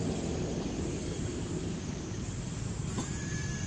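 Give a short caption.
Steady low outdoor rumble.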